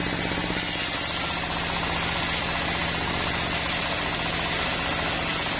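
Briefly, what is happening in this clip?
Portable circular-saw sawmill running, its stationary engine turning steadily as the blade rips lengthwise through a log. The high-pitched cutting noise swells and eases several times as the log is pushed through and boards come off.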